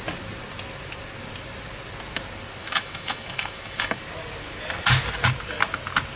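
Scattered light clicks and one sharp click about five seconds in, from power and HDMI cable plugs being pushed into a PS4 console.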